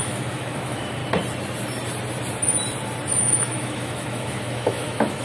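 Wooden rolling pin working samosa dough on a floured stone slab: one sharp knock about a second in and two lighter knocks near the end, over a steady low hum.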